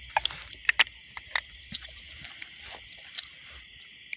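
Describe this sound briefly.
Steady high-pitched chorus of night insects, with scattered close clicks and smacks throughout.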